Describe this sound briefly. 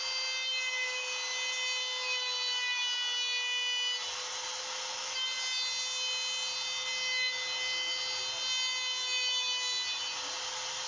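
Compact handheld trim router running at full speed while shaping the edge of a wooden board. It makes a steady high-pitched whine with a rasping cutting hiss, and the pitch wavers slightly now and then.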